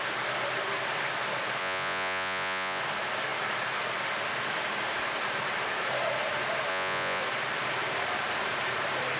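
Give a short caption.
Hot air rework station blowing a steady, even hiss of air from its handpiece onto a mobile phone circuit board.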